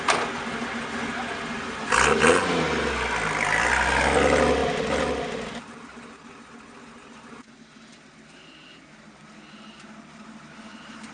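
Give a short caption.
Pickup truck engine idling steadily.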